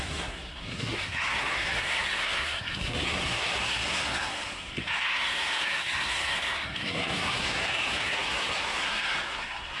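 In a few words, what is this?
skis on snow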